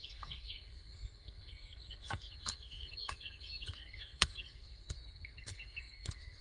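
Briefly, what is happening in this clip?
Small birds chirping and calling throughout, over a steady high-pitched hum.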